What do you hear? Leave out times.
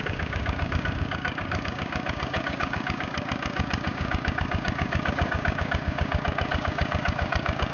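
Single-cylinder diesel engine of a Kubota walk-behind (two-wheel) tractor running steadily with an even, fast chugging beat as it pulls through muddy plowed ground on cage wheels.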